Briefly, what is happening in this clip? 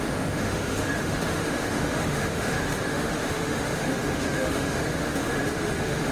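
Cabin noise inside a Volvo B8RLE city bus under way: a steady diesel engine hum and road noise, with a thin steady high tone and a few faint ticks and rattles.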